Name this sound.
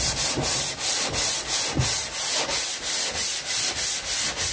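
sanding block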